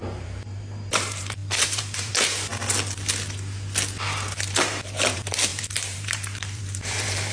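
Small zip-top plastic bags of whole spices and seeds being handled and pressed shut: crinkling plastic with many sharp clicks and rustles, starting about a second in. A steady low hum runs underneath.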